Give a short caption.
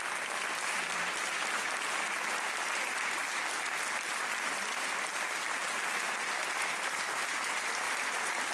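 Audience applauding, a dense and even clapping that holds steady throughout.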